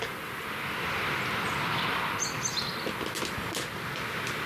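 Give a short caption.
Small birds chirping in short high calls over a steady rushing wash of sea surf.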